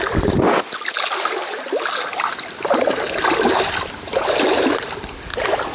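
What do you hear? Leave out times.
Irregular splashing and rustling in a shallow, muddy stream bed with wet leaf litter, coming in uneven bursts with a few sharp clicks.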